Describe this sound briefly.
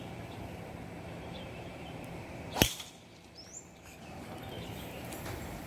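Golf driver striking a ball off the tee.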